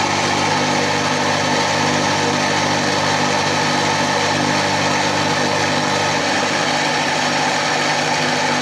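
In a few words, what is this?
milling machine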